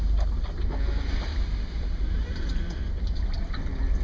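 A steady low rumble, with faint scattered clicks and rustles that come a little more often in the second half, as a person shifts about under a boat's canvas cover.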